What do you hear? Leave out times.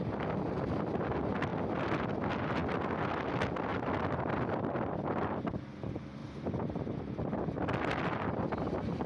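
Wind rushing over the microphone of a phone held in a moving vehicle, mixed with road and engine noise as a loud, steady rush.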